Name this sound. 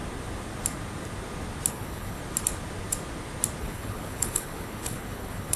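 mouse and keyboard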